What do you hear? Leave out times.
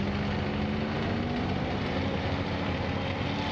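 Pulling-truck engine running loudly with open exhaust at a fairly steady pitch.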